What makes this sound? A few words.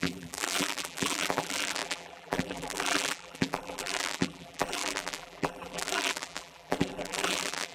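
fireworks battery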